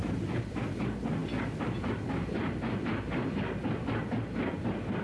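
Steam locomotive exhaust chuffing in a steady rhythm of about three or four beats a second, over a low rumble.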